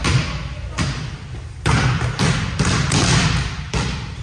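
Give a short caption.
A volleyball being hit and bouncing on a gym floor: a string of sharp slaps and thuds at irregular intervals.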